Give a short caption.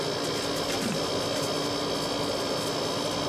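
Steady hiss and hum of room tone.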